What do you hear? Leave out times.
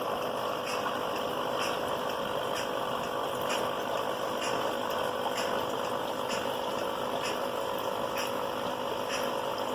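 Aquarium air pump running steadily with a hum, and air bubbling up through the tank water from the airline and sponge filter.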